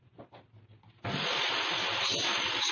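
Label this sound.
vacuum cleaner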